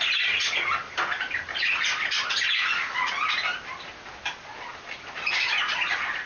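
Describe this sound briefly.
A small flock of budgerigars chirping and chattering, a continuous warble of short chirps and squawks.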